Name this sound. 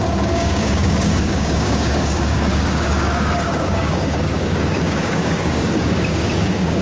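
freight train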